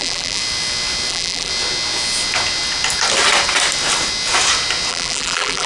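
Crinkled aluminium foil rustling and crackling in short bursts as a roasted ham is levered out of it with a meat fork, with one sharp click near the end.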